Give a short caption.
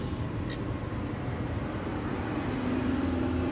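Steady low rumble of road traffic.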